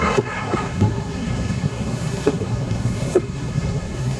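Knife chopping watermelon on a cutting board: about five sharp knocks at irregular intervals, over steady street traffic noise.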